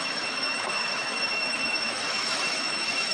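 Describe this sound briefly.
Steady high-pitched insect drone over an even hiss of ambient noise.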